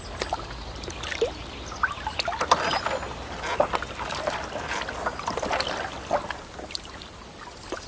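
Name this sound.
water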